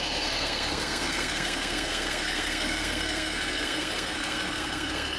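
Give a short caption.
ScotRail Class 156 Sprinter diesel multiple unit idling at the platform: a steady engine drone with a thin high whine over it.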